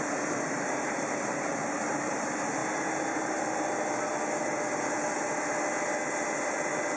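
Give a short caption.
Plastic film recycling pelletizing line running steadily, a constant machine drone with a few faint steady hums and whines in it.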